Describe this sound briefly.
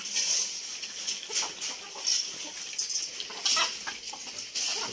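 Chickens clucking while they feed, with many short sharp ticks and taps throughout as they peck at scattered grain and at a feed bowl.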